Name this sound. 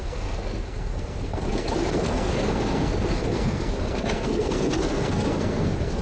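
waves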